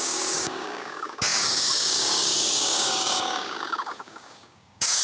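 Graco Project Painter Plus airless sprayer laying polyurethane through a large open tip: loud hissing spray that stops about half a second in, starts again for about two seconds, and comes back in a short burst near the end as the gun trigger is pulled and released.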